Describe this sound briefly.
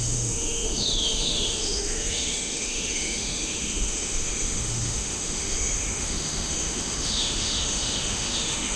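Rainforest insects and birds: a steady high insect drone.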